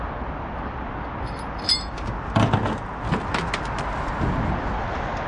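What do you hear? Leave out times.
Steady outdoor background noise.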